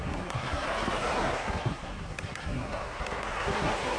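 Small waves washing in over the sand at the shoreline, the surf noise swelling twice, with wind rumbling on the microphone.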